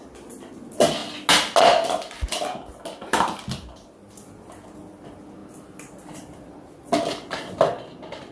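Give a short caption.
A German Shepherd puppy playing: irregular knocks, taps and scuffs.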